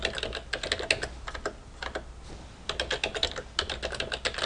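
Typing on a computer keyboard: two quick runs of keystrokes with a pause of about a second between them.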